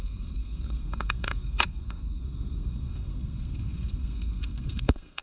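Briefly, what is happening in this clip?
Steady low rumble of a jet airliner cabin in flight on descent, engines and airflow heard from a window seat.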